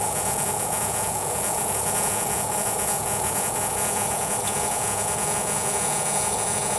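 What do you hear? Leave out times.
AC stick-welding arc burning a 3/32 309L-16 rod on 16-gauge stainless steel, the Everlast 200DV set to 75 amps and 180 Hz AC: a steady buzz with a hissing edge.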